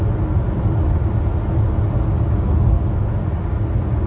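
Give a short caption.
Inside the cabin of a 2009 Hyundai Santa Fe on the move: a steady low rumble of engine and road noise.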